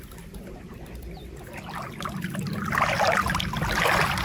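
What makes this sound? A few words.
water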